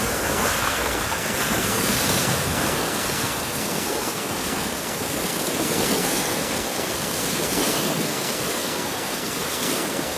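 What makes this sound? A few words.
bow wave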